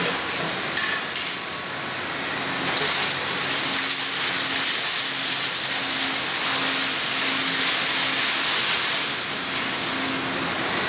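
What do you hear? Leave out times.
Large tracked demolition excavator working: its diesel engine running under load with a throbbing low note, over a steady hiss and scattered knocks and clatter of debris as the building is pulled apart.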